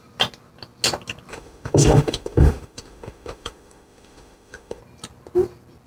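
Crunching and chewing on a small frozen cube in the mouth: a few sharp, separate crunches, the loudest pair about two seconds in, with quiet between them.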